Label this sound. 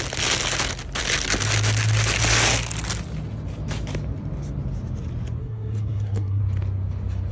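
plastic bag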